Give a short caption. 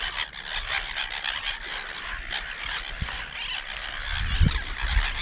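A nesting seabird colony, many birds calling over one another in a dense, continuous chatter.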